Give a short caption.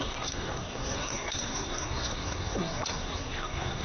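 Close eating sounds from people eating by hand: scattered sharp mouth clicks and chewing.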